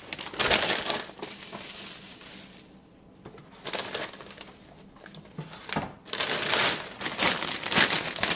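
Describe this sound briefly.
Plastic bags crinkling and rustling in irregular bursts as they are handled: a clear plastic food bag being opened out and a potato chip bag moved.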